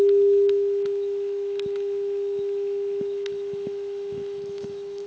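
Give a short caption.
Steady sine-wave test tone from a signal generator, passed through a Fisher K-10 Spacexpander tube spring reverb.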